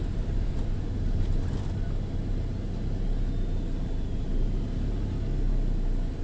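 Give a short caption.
Double-decker bus's diesel engine running while under way, a steady low rumble with a loud exhaust note from a burst turbo exhaust, heard inside the upper deck.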